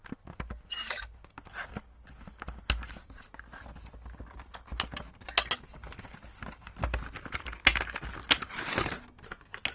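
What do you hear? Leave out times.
A small cardboard blind box being opened: scissors cutting it, cardboard tearing, and a clear plastic bag crinkling as the figure inside is handled. The sound is a long run of irregular crackles and rips.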